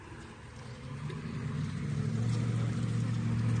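A low, steady hum that grows louder from about a second in.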